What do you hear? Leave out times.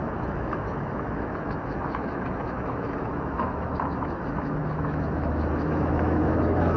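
Road traffic and wind noise heard from a moving bicycle.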